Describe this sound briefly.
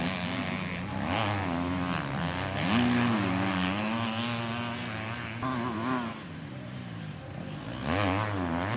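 250cc motocross bike engines revving hard and dropping off again and again as riders take jumps and corners, their pitch rising and falling with each burst of throttle.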